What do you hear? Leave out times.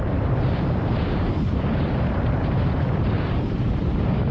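Honda CBR500R sport bike riding at speed, heard mostly as a heavy, steady rush of wind on the helmet camera with the engine running underneath.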